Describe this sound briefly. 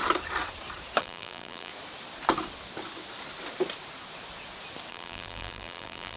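Chopping and knocking strikes from a hand tool at work.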